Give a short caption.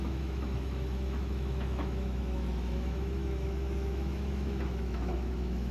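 Heavy diesel construction machinery running steadily.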